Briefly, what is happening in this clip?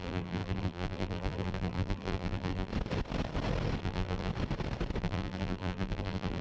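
Kawasaki Z900 motorcycle riding along at speed: wind buffeting the microphone over the steady running of its inline-four engine.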